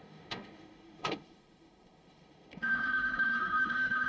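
Telephone ringing: a loud, steady two-tone ring with a rattle under it, starting near the end. It is preceded by two brief knocks in the first half.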